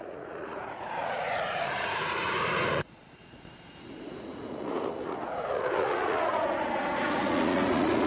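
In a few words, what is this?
jet engine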